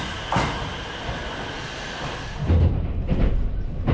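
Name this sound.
train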